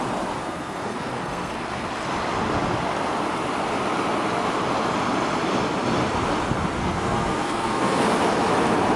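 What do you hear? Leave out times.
Sea waves washing against a concrete seawall: a steady rush of surf.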